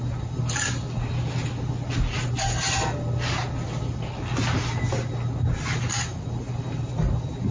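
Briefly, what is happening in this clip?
Hot glass canning jars lifted with a jar lifter and set down on a towel-covered counter: a few short soft knocks and clicks.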